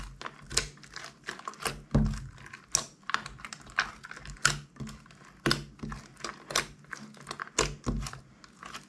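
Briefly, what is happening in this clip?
Hands squeezing and kneading a large mass of slime in a glass dish: a constant run of irregular wet squelches and sharp clicking pops.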